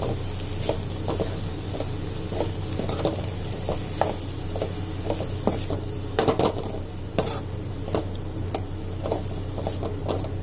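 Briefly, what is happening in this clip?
A steel spatula scraping and knocking against a pan as spinach, onion and grated coconut are stirred over the heat, with a steady sizzle of frying underneath.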